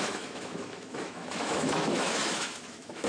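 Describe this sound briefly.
Cardboard box shaken and tipped by hand, loose hard pieces clattering and clinking around inside it, with cardboard scraping and rustling. There are irregular loud clusters of rattling throughout rather than a steady sound.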